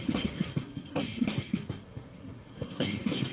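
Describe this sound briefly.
Horn of a WAP-7 electric locomotive.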